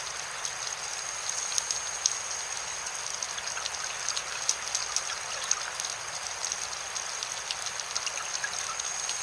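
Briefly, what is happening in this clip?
Underwater reef ambience picked up by a dive camera: a steady crackle of many scattered sharp clicks over a hiss, with a thin steady high tone running through it.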